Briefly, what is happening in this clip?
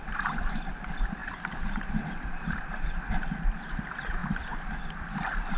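Wind buffeting an action camera's microphone over seawater sloshing around a wading angler.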